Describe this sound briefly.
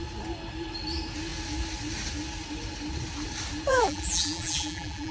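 Forest ambience.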